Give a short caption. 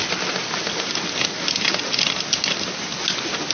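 Precision screwdriver working tiny screws out of a small plastic gadget's circuit board: scattered faint scrapes and a few sharp clicks, with quiet stretches between.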